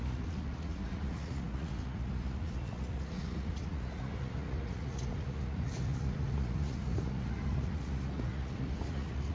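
City street traffic noise: a steady low rumble of passing vehicles, with one engine getting louder and changing pitch from about five and a half seconds in.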